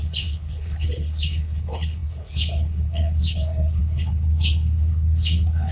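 Small birds chirping, short high chirps about twice a second, over a steady low rumble.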